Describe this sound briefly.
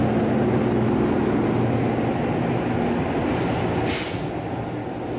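Electric locomotive running with a steady hum from its motors and blowers as it pulls a passenger train out of the platform.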